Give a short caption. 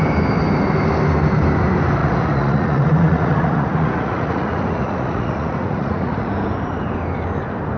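Airbus A380 climbing out after takeoff.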